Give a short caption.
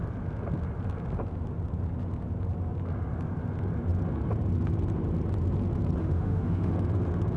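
Car driving through city streets.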